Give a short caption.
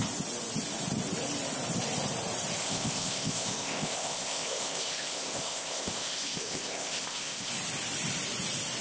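Heavy downpour: a dense, steady hiss of rain pouring down onto the stone steps of an underpass stairway, with irregular splashing underneath.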